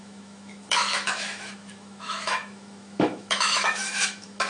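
Metal spoon scraping thick sauce from a stainless steel pot in several short strokes, with one sharp clink of the spoon a little past the middle.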